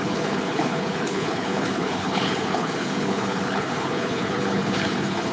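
Steady city street noise: a low hum of vehicle engines and traffic, with a few faint clicks.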